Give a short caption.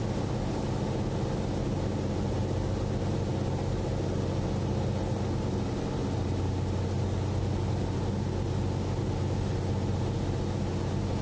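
Steady engine and airflow drone of an aircraft in descent, heard inside the cabin.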